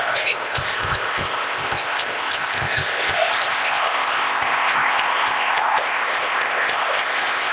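Arena crowd noise at a basketball game, with a basketball being dribbled on the hardwood court.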